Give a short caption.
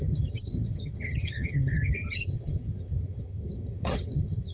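Birds chirping intermittently over outdoor background noise.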